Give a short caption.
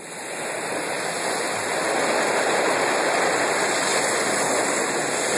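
Sea waves washing up on a beach.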